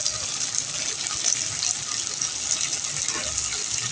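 Potato and ivy gourd (kundru) bhaji sizzling in a kadhai: a steady high hiss with faint small crackles.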